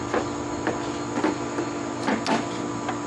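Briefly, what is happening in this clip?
Hinged plastic top cover of a dot matrix printer being lifted and set back onto its hinges: a string of sharp plastic clicks and knocks.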